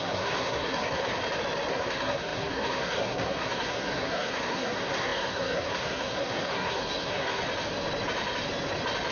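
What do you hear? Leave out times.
Empty coal gondolas of a freight train rolling past at speed: steady rumble and rattle of steel wheels on the rail, with a regular clickety-clack. Thin steady squealing tones from the wheels run through it.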